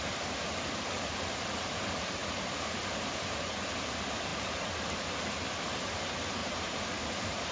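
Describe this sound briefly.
Small mountain waterfall and stream, running full after rain, with a steady, unchanging rush of water.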